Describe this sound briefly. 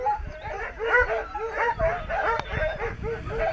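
A chorus of many harnessed sled dogs barking and yipping at once, overlapping high calls without a break.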